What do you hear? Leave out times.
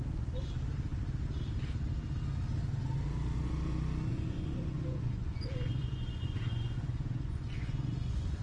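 Motorcycle running at riding speed, heard as a steady low rumble mixed with wind on the camera microphone. Short high-pitched tones break in several times.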